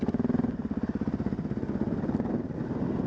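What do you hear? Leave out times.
Husqvarna dirt bike engine running under way on a trail, heard from the rider's helmet.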